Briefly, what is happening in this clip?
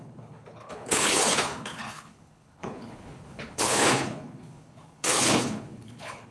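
A handheld power tool on a truck's sheet-metal cab corner, run in five short bursts that each start suddenly and fade away.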